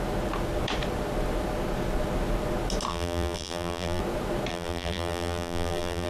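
A handful of scattered clicks from computer keyboard keys and a mouse button, some coming in quick pairs, over a faint steady hum.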